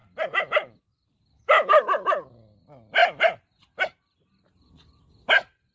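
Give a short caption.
Young dogs barking in quick runs of several barks.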